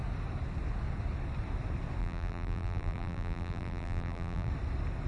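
Wind buffeting the microphone: a steady low rumbling rush with no distinct events.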